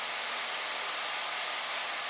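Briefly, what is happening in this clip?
A single-engine Cessna's engine and propeller running steadily in flight, heard inside the cabin as an even, loud hiss with a faint steady hum.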